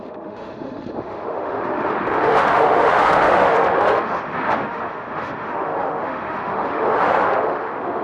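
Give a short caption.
Airflow rushing over the microphone of an onboard camera on a Bixler foam RC plane in flight.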